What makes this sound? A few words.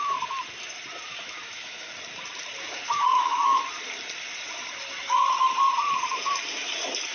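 zebra dove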